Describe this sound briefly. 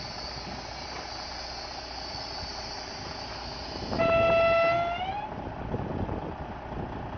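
1997 Peterbilt 379 dump truck running with its diesel idling while the raised dump bed is lowered.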